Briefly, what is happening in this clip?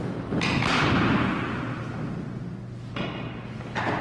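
Hockey pucks being shot and striking with sharp cracks and thuds, about half a dozen hits, each ringing on in a long echo through the ice rink.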